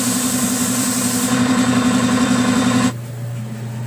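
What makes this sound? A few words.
spray gun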